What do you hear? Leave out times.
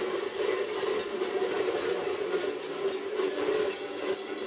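Many large cowbells worn on the belts of kurent sheepskin costumes, clanging together unevenly and without pause as the wearers move, with crowd chatter underneath.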